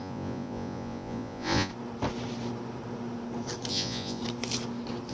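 A hobby knife and fingers picking at small laser-cut wood pieces and peeling their paper masking: faint scratching and rustling, with one sharp click about one and a half seconds in, over a low steady hum.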